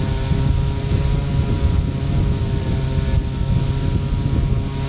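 Twin brushless electric motors and propellers of a small RC glider running at a steady whine in flight, with wind rushing over the onboard microphone.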